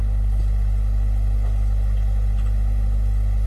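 Steady low electrical hum, mains hum in the recording, with no other clear sound above it.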